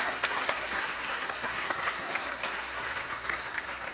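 Audience applauding, dense clapping that eases off slightly over the few seconds.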